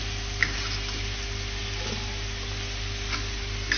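Pempek adaan (fish-and-sago balls) deep-frying in hot oil in a steel wok: a steady sizzle, with a few sharp clicks of a metal spatula against the wok. The balls are at the end of frying, cooked and ready to be lifted out.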